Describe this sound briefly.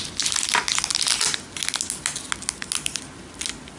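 Crimped plastic wrappers of individually wrapped hard candies crinkling as they are handled and turned in the fingers. The crinkling comes in three bursts.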